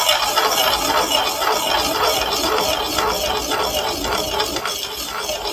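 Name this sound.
marble run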